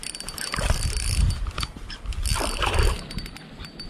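Spinning fishing reel being cranked, giving irregular mechanical clicks over a low rumble.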